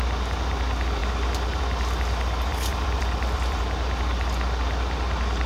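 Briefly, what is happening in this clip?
Steady low rumble of a semi-truck's engine idling, heard inside the cab, with a few faint clicks.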